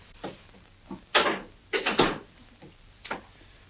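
A few short rustles and knocks of movement, the most prominent cluster a little after halfway, over a low, steady room hum.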